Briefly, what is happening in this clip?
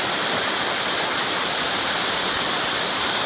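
Fast river rushing over whitewater rapids: a steady, even hiss of water that never changes.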